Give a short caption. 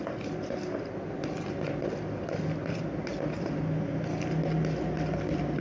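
A spoon stirring boiled elbow macaroni in sauce in a plastic bowl: irregular light clicks, taps and scrapes of the spoon against the bowl.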